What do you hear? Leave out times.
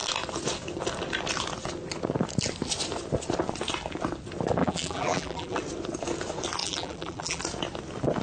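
Close-miked eating of a soft green cream-filled cake: bites and chewing with many short, irregular mouth smacks and clicks.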